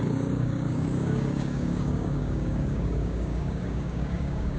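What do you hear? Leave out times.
Busy street traffic.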